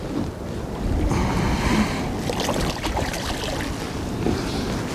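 Wind buffeting the microphone over water splashing at the side of a fishing boat, with a brief burst of splashing about a second in as a hooked fish is grabbed by hand at the gunwale.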